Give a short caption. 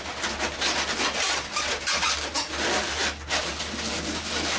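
Latex 260 twisting balloons squeaking and rubbing against each other and the hands as they are twisted and wrapped together. A steady low hum runs underneath.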